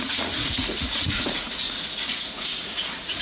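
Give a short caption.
A drinking glass pressed down through rolled donut dough to cut rounds, knocking on the countertop beneath, with light scraping and rustling of dough and flour.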